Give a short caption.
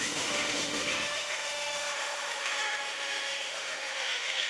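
Amtrak passenger train hauled by a GE Genesis diesel locomotive approaching.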